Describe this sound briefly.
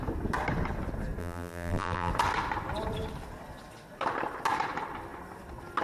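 A frontenis rally: rubber ball struck with rackets and slapping off the frontón wall, sharp cracks with a short echo, often in quick pairs.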